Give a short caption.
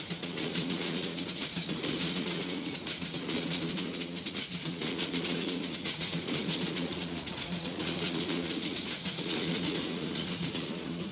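D19E diesel-electric locomotive running past close by with a low engine hum.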